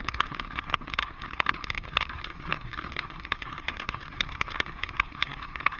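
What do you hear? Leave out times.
Dirt bike running along a rough trail, heard through a helmet-mounted camera: a steady noisy drone of engine and wind, broken by constant clicks and knocks from the bumps.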